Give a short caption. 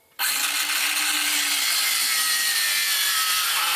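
Cordless circular saw cutting wet pressure-treated lumber, hard going for the saw.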